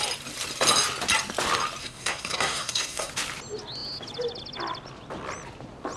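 A scuffle of crashing and breaking, with things being smashed and knocked over. Then it quietens to a small bird's rapid high trill and a couple of short chirps.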